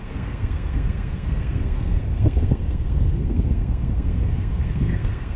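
Wind rumbling on the microphone over the rolling of an Orbea Vibe H30 e-bike ridden on pedal assist 3, with a few light knocks near the middle. Its 250-watt rear hub motor is very quiet, and no motor whine stands out above the wind.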